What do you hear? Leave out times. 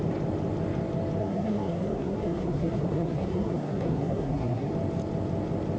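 EMD SW1500 switcher's 12-cylinder diesel engine running steadily.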